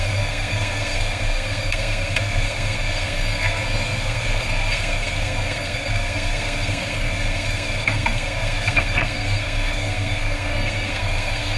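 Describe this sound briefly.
Air Tractor 402B's Pratt & Whitney PT6A turboprop idling steadily on the ground, heard from the cockpit: a constant low propeller hum under a steady high turbine whine.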